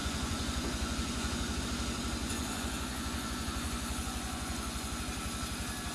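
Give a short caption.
Band sawmill running while its blade rips a soft albasia (sengon) log lengthwise into boards: a steady machine drone with a fine rapid pulse underneath. The high hiss steps up and down several times as the cut goes on.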